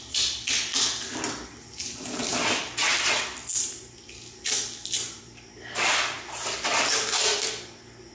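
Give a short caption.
Duct tape being pulled off the roll and wrapped around a push mower's handle, in many short ripping pulls with handling noise in between.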